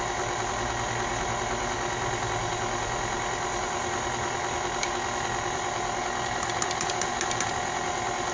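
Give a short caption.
KitchenAid tilt-head stand mixer running at a steady speed, its motor humming as the flat beater creams a thick cake batter in a stainless steel bowl, with a few light clicks along the way.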